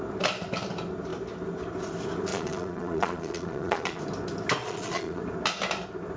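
Ice cubes clinking into a plastic smoothie cup, a sharp clink roughly every second as they go in one by one.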